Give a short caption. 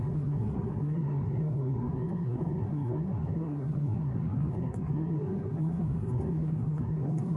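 Steady cabin drone of an airliner in cruise, engine and airflow noise heard from inside the cabin. It is loud and even throughout, heaviest in the low range.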